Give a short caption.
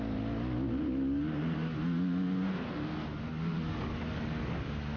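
Honda CRF250R motocross bike's single-cylinder four-stroke engine running hard under load.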